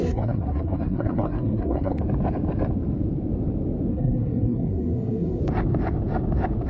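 Steady wind rumble on the microphone. Over it, two runs of short, quick scraping strokes, one about half a second in and one near the end, as a knife shaves curls off a wooden stick.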